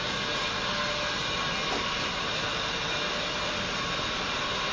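Steady hiss of water running from a garden hose and splashing onto a wet animal and concrete floor.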